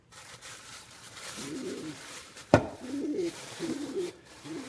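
Pigeon cooing in several short, low phrases. A single sharp knock about two and a half seconds in, over a soft rustling noise.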